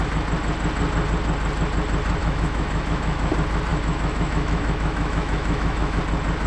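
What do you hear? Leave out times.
Boat engine idling steadily, a low hum with a fast, even pulse.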